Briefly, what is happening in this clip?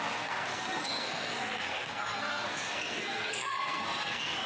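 Futsal game on a hardwood gym floor: the ball thudding as it is kicked and bounces, amid shouting from players and onlookers, all echoing in the large hall.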